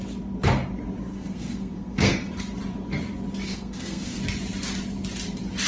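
Wooden rolling pin rolling out dough on a paper sheet over a wooden table: a few sharp knocks, the loudest about two seconds in, then paper crinkling and rustling near the end. A steady low hum runs underneath.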